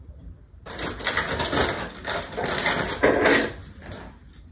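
Plastic packaging being handled: irregular rustling and crinkling that starts about a second in and dies away near the end.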